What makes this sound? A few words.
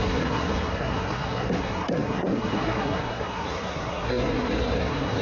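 factory noise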